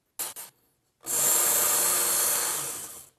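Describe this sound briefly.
Work Sharp Ken Onion Edition belt sharpener grinding a steel knife blade.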